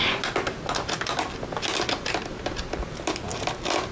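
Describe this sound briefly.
Irregular small clicks and ticks of a screwdriver driving the screw of a Nerf Rival Zeus blaster's plastic battery cover, along with light handling of the plastic blaster.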